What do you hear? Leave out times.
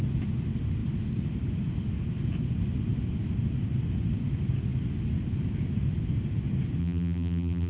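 Airliner cabin in flight through turbulence: a steady low rumble of jet engine and airflow noise.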